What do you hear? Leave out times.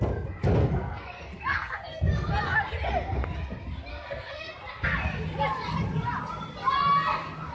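Many children's voices chattering and calling out in a large echoing indoor hall, with a series of dull thuds scattered through.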